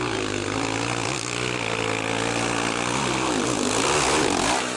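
Dirt bike engine revving hard under load on a steep climb, its pitch wavering, loudest about four seconds in, then dropping away just before the end.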